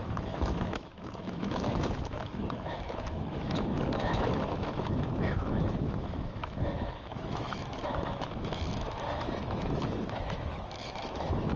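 Electric mountain bike (Trek Roscoe 7 with a Bafang conversion) riding fast down a dirt forest trail: tyres rumbling over the ground and the bike rattling, with many sharp knocks and clicks over roots and bumps, and wind on the microphone.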